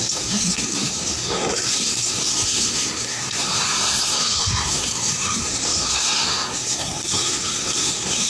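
Goats bleating: a wavering bleat about halfway through, and a shorter one about two seconds later.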